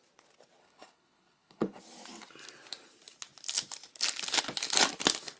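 A 2012 Topps Allen & Ginter's baseball card pack being torn open by hand: a short tap about one and a half seconds in, then the wrapper crinkling and tearing, loudest in the second half.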